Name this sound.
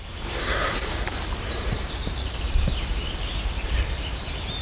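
batoning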